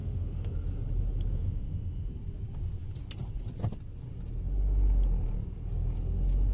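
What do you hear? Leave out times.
Tata Altroz's three-cylinder petrol engine, on freshly fitted NGK iridium spark plugs, running as the car is driven: a steady low engine and road rumble.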